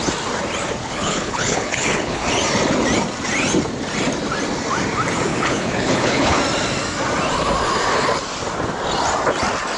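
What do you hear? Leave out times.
Large electric RC cars' brushless motors whining up and down in pitch as they accelerate and brake, over the noise of tyres on loose forest ground.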